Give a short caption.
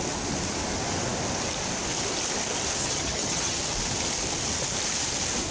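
Shallow surf breaking and washing up over sand.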